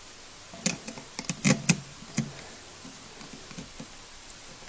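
A few light metallic clicks and taps as the jaws of a wire stripper/crimper tool work the nut of a small toggle switch on a drill press's metal head, loosening it.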